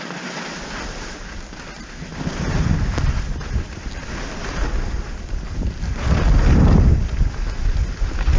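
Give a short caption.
Wind rushing over the microphone of a skier's point-of-view camera during a downhill run, with skis hissing over the snow.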